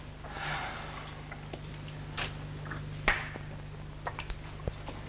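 Light clinks and clicks of a china cup and saucer being handled, the sharpest a little past halfway, with a soft brief hiss about half a second in, over a steady low hum.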